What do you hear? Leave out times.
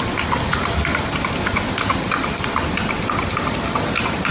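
Miniature dachshund chewing and licking at a raw lamb shank.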